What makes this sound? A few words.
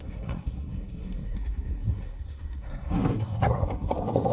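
skateboard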